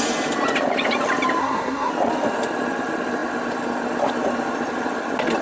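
Electric passenger train running, heard from the driver's cab: a steady rumble with a few sharp clicks and knocks from the wheels, the loudest about five seconds in. A faint whine falls in pitch during the first two seconds.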